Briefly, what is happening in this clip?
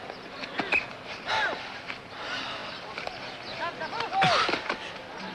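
Several men give short shouts and calls while climbing an obstacle course, mixed with scattered thumps and knocks of boots and hands on the wooden and metal obstacles.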